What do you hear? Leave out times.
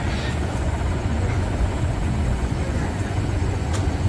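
A steady low background rumble, with a few faint ticks.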